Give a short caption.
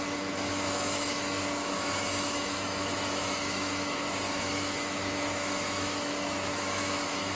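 Mattison rotary knife lathe running as it turns a pine spindle.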